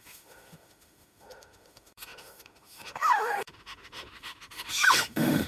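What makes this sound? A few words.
dog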